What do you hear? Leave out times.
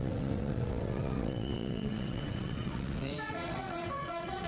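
Tour bus with a Basuri telolet multi-tone horn.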